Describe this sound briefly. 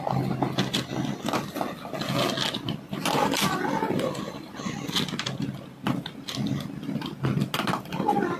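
Calico cat eating dry kibble from a plastic bowl: faint, irregular crunching and clicking as the pellets are chewed and knock against the bowl.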